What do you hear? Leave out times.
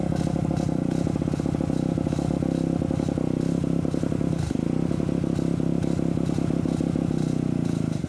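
ATV engine revved hard and held high while the quad is stuck in deep mud, wheels spinning.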